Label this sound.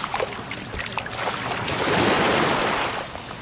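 sea waves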